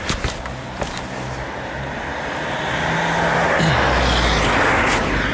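Mountain bike riding along a city street: a few rattling clicks from the bike near the start, then wind and tyre rush swelling as speed builds, with a car passing about three and a half seconds in.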